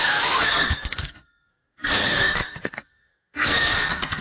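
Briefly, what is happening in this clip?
Cinewhoop FPV drone's motors and propellers whining, the pitch rising and falling with the throttle.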